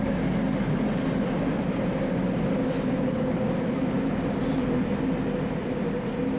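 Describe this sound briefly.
Tokyo Metro 9000 series subway car running at speed, heard from inside the car.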